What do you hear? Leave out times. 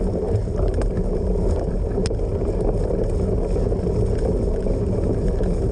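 Cyclocross bike ridden over rough off-road ground: a steady loud rumble of knobby tyres and wind across the microphone.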